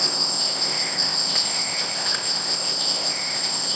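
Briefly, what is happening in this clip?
Steady high-pitched insect chorus, a fast even pulsing trill.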